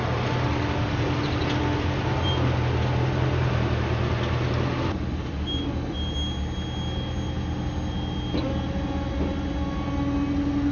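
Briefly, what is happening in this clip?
An off-road rig's engine running at low revs with a steady hum as it crawls down a rocky trail.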